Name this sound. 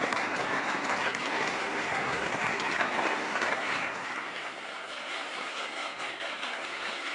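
crowd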